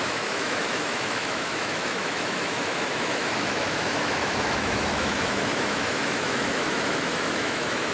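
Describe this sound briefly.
Floodwater in a swollen, muddy river rushing past, a steady, unbroken rush of moving water.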